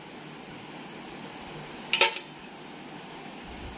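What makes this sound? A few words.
spoon and pot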